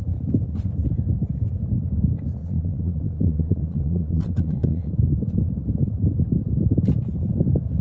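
Low, steady rumble of a car heard from inside the cabin, with a few faint clicks.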